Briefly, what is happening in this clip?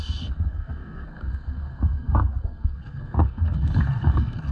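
Scuba diver's regulator breathing underwater.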